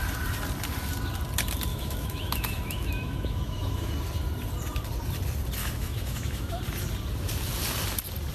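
Leaves and twigs rustling close by, with scattered sharp snaps and clicks and a longer surge of rustling near the end, over a steady low wind rumble on the microphone.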